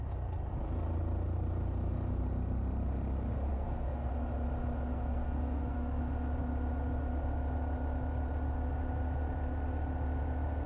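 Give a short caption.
Honda Monkey 125's single-cylinder four-stroke engine running steadily under way.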